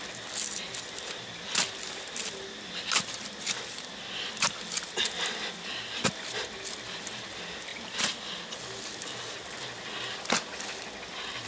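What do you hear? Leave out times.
A digging tool striking down into wet clay soil in a hole.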